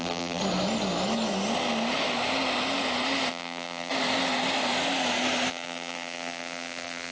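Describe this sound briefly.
Super stock diesel pulling truck's engine running hard under full load, with a thin whine that climbs steadily in pitch.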